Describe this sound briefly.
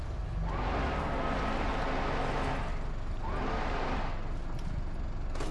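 Volvo Penta marine engine of a motor cruiser running steadily underway, a constant low rumble.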